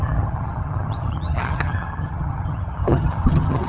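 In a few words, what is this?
footsteps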